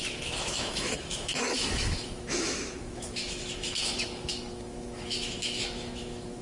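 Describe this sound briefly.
Light metallic jingling in short, irregular bursts from a small dog's tags as it runs.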